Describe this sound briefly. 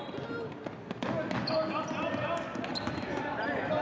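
Basketball game in a gymnasium: a ball dribbling on the hardwood court amid a steady, overlapping din of indistinct voices from players and spectators.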